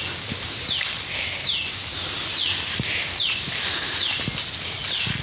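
A steady high-pitched insect trill, such as crickets, with a bird's short call falling in pitch repeated about once a second over it.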